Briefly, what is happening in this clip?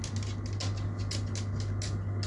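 Aquarium airline bubbling: irregular small pops and crackles of air bubbles over a steady low hum from the tank's equipment.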